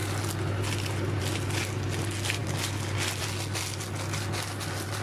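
Beef braising liquid boiling in a wok on a gas burner, with irregular bubbling and popping over a steady low hum.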